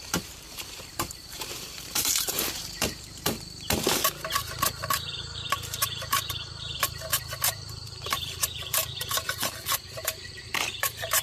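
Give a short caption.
Irregular sharp snaps, cracks and rustles of sugarcane stalks and dry leaves being cut and handled, over a steady high drone of insects.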